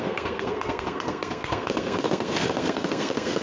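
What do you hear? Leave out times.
A 221-shot firework cake (M221 The Godfather) firing in rapid succession, a dense, continuous stream of shots and bursts.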